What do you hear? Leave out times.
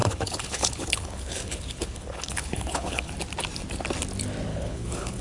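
Close-miked eating sounds: chewing and crunching of rice, omelette and raw sambal matah, with many small wet mouth clicks, and fingers scraping food together on the tray.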